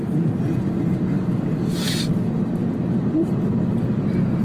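Steady low rumble inside a car cabin, with a brief hiss about two seconds in.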